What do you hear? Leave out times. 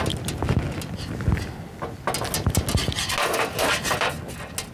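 Crimping pliers clicking as an aluminium crimp sleeve is pressed onto monofilament fishing line.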